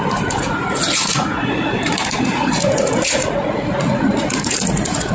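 Aluminium foil crinkling as a foil-wrapped pen is handled and taped down, with several short, sharp crackles amid quieter rustling.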